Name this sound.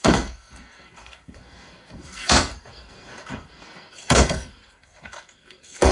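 plastic bottle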